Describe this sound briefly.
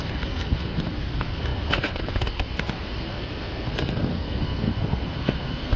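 A hamster crunching on a piece of bok choy.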